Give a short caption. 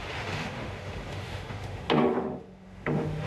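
Mechanics' tools and metal parts clattering during rally-car gearbox work, over a steady background hum.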